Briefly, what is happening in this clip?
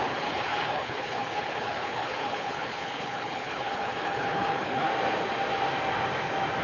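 Boeing 777F freighter's GE90 jet engines on departure.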